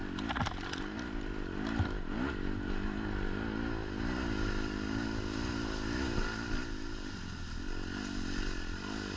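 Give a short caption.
Snowmobile engine running hard, its pitch rising and falling as the throttle opens and closes.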